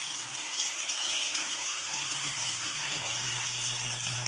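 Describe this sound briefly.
Sliced onions sizzling and crackling in hot oil, stirred with a wooden spatula.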